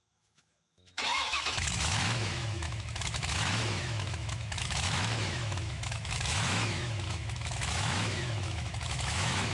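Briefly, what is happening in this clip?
Supercharged V8 hot rod engine with Enderle mechanical fuel injection and open zoomie headers, restarted warm.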